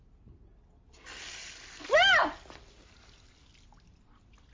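Water running from a salon shampoo-basin tap with a hiss for about a second and a half, with a loud, brief squeal rising then falling in pitch near the end. Faint drips follow.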